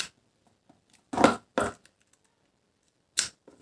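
Handling noise from a phone's retail packaging: about five short rustles and scrapes of paper, plastic and cardboard as the charger and cable are lifted out of the box, the loudest about one and a half seconds in.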